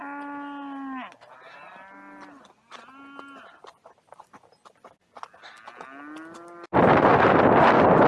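Cattle mooing: four calls, the first the longest and the last rising in pitch. About six and a half seconds in, loud wind buffeting on the microphone cuts in suddenly and drowns everything else.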